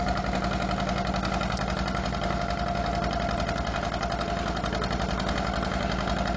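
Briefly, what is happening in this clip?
John Deere two-cylinder tractor engine running steadily under load while it pulls a weight sled in a tractor pull.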